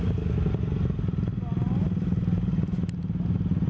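Racing quad bike's engine running steadily as it drives through the mud, with a single sharp click about three seconds in.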